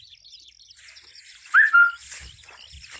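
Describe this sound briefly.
Small birds chirping and twittering throughout.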